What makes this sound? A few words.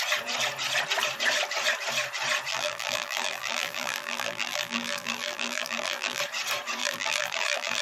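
stirring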